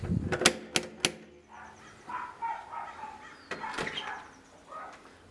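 Knocking on a front door: three sharp knocks about half a second in, followed by fainter, uneven sounds until the door is answered.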